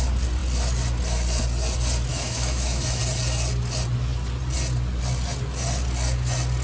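Outboard motor running steadily with the boat under way, over a loud, uneven rush of water and wind.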